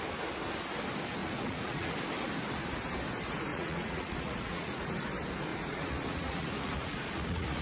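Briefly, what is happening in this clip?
Waterfall heard from close beside the falling water: a loud, steady rushing roar.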